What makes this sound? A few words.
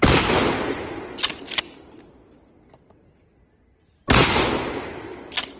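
shotgun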